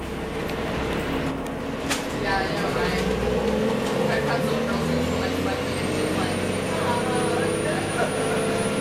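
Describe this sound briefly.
Diesel bus heard from inside the passenger cabin while it drives: the 1990 Gillig Phantom's Cummins L-10 engine and Voith D863.3 automatic transmission running under load, with a low steady rumble.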